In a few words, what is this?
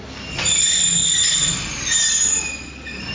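tram wheels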